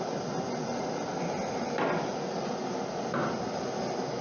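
Two sharp knocks about a second and a half apart, the first the louder, each with a short ring, over a steady rushing noise.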